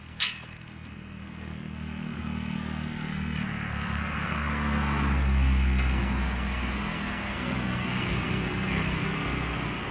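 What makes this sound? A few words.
vehicle engine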